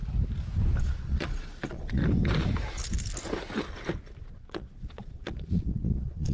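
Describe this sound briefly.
Wind buffeting the microphone, with a string of sharp clicks and knocks from fishing gear being handled in a small boat.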